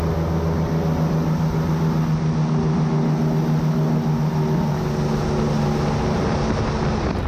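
Airboat's engine and air propeller running at a steady pitch, a loud low drone with a rushing noise over it. Near the end the drone drops away suddenly, leaving a noisier rush.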